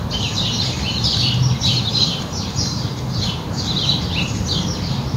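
Small birds chirping: a busy run of short, high chirps, two or three a second, over a low steady rumble of outdoor background noise.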